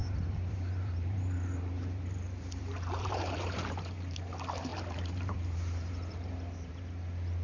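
Water splashing and trickling from a kayak paddle for a few seconds near the middle, with a couple of sharp drips, over a steady low hum.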